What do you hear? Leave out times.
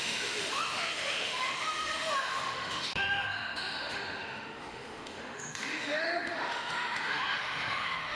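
Indoor handball being played in a sports hall: a ball bouncing on the court floor among voices calling out, echoing in the hall.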